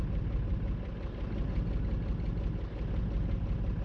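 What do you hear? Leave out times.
Deutz D 4506 tractor's air-cooled three-cylinder diesel idling steadily while a tine harrow is hitched to its three-point linkage.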